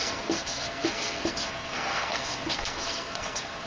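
Dry-erase marker writing on a whiteboard: a few faint, short squeaks and taps as the words are written.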